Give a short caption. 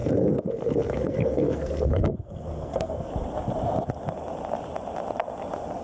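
Flowing river water, a steady hiss.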